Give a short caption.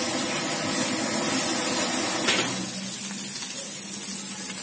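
Egg frying in hot oil in a steel wok over a gas burner: steady sizzling and burner noise, with the metal spatula scraping and tapping against the wok.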